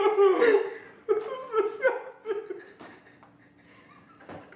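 Two young men laughing hard with mouthpieces holding their lips open. The laughter is loudest in the first two seconds and dies down after about three seconds.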